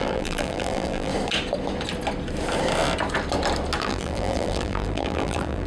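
Small clicks and taps of hard plastic parts being handled as a clear plastic dome piece is pegged onto a mecha action figure's head, with one sharper click about a second in.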